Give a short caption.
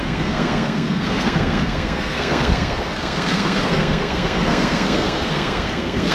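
Steady wind buffeting a handheld camera's microphone, mixed with the wash of small waves on a sandy shore.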